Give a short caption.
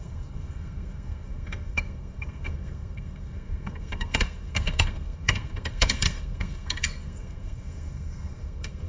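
Metal clutch-pedal assembly parts and washers clinking and clicking as they are handled and fitted together. There are scattered sharp clicks.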